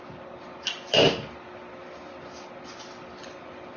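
A plastic hot glue gun set down on a hard table with one sharp clack a little after a second in, preceded by a faint click. Faint rustling of artificial greenery stems being pressed into place follows.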